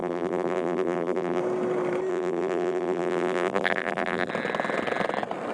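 Skateboard wheels rolling over asphalt: a steady rumble with a held hum, with wind buffeting the microphone. About three and a half seconds in, the hum gives way to a higher, rattling buzz for nearly two seconds before the rumble returns.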